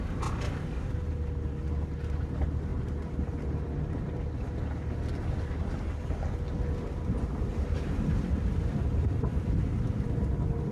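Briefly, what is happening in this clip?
Jeep Cherokee XJ's engine running as the SUV fords a flooded creek.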